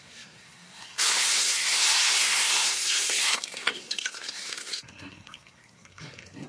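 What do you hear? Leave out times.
Scattered small clicks and knocks.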